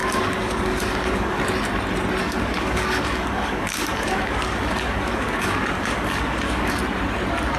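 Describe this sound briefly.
Light clicks and knocks of glass and metal as a coffee grinder's stainless steel body and glass jar are handled and fitted together.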